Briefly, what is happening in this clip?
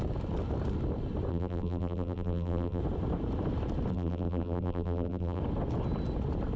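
Wind buffeting the microphone of a handlebar-mounted camera on a road bike descending at speed: a steady low rumble of wind and tyre noise, with a few brief clicks from the bike or the road.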